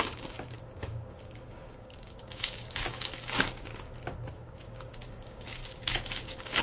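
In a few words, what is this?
card pack wrapper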